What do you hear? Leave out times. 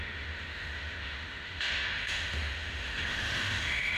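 Ice hockey rink noise: skates hissing and scraping on the ice as play goes on.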